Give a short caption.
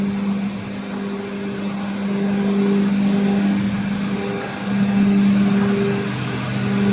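Factory machinery humming.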